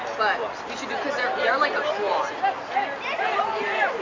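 Chatter of several overlapping voices close to the microphone, with no single clear speaker.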